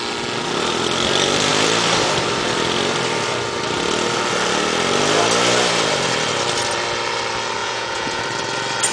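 Engine and propeller of an autogyro flying overhead: a continuous buzzing drone whose pitch swings up and then back down about four to six seconds in.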